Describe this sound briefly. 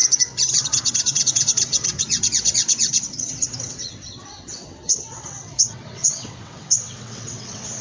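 Male olive-backed sunbird (sogok ontong) singing.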